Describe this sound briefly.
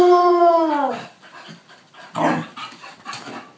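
Dogs begging to be fed.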